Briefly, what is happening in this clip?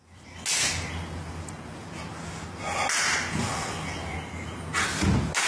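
Sharp swishes of a martial artist's gi snapping with fast strikes during a karate kata, a few single ones spaced apart and a quick cluster.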